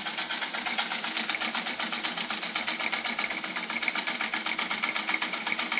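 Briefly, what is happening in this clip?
Small experimental single-acting rotary-valve model steam engine running steadily, its steam exhaust beating in a fast, even chatter over a constant hiss.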